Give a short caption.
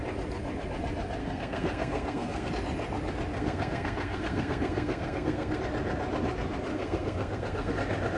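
Passenger train running along the track, heard from beside a moving coach: steady rumble and rattle of coach wheels on the rails.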